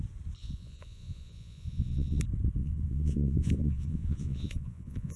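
A herd of horses galloping over a grass pasture, a dense, irregular drumming of hoofbeats that sounds like thunder. It grows louder about one and a half seconds in as the herd comes closer.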